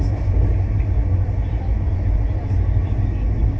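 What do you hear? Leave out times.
Rajdhani Express passenger train running at high speed, heard from inside the coach: a loud, steady, deep rumble that holds without a break.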